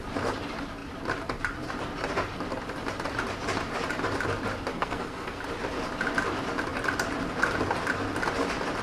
Soundscapes > Indoors
Thunder and Rain Indoors
Thunder then rain in an attic room. Recorded with Zoom H1n.